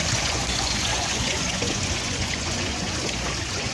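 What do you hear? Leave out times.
Water from a tiered park fountain falling and splashing into its basin, a steady rush with trickling.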